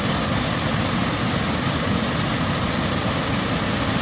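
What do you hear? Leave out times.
Steady rush of the Chuliya waterfall, heavy white water pouring over rock ledges into the pool below.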